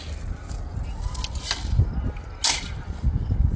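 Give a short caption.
A few sharp knocks or cracks.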